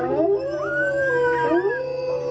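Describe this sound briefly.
Several wolves howling together: long, overlapping howls that slide up and down in pitch.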